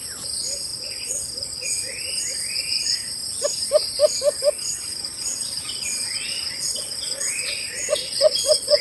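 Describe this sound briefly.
White-eared brown dove cooing in repeated bursts.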